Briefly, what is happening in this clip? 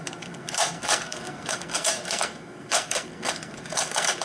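FII 3x3 speed cube, lubricated with shock oil, turned rapidly: quick runs of clicking plastic layer turns.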